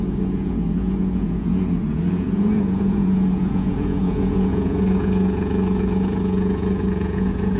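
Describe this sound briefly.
Porsche 911 rally car's flat-six engine idling steadily.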